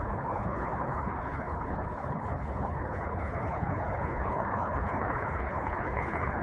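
Airbus A380's four jet engines on landing approach: steady jet noise that grows slowly louder as the airliner nears.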